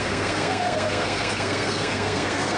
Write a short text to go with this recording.
Locals and tourists talking under the birds's cheep. The sound of the touristic buses in the background.